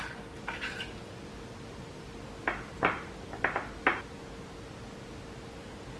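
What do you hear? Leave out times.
A kitchen appliance motor hums steadily.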